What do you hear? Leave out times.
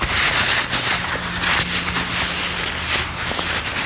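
A leather jacket being rubbed and squeezed by hand close to the microphone: continuous rustling with many small crackles, louder in stretches as the grip changes.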